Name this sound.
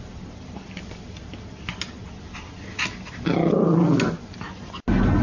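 dog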